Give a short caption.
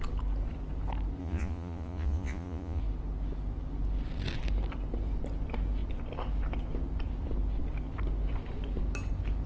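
Close-up chewing and crunching of crispy pan-fried bánh khọt (small Vietnamese rice-flour pancakes with meat filling), with wet mouth clicks between bites.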